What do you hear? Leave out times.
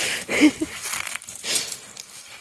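Rustling and crunching of running through rough grass and onto shingle, in uneven bursts, as a dog races about with the camera-holder following.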